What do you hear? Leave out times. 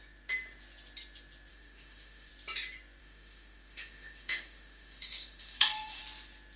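Metal spoons clinking now and then against ceramic bowls, with the rustle of thin flatbread being torn into a bowl of broth.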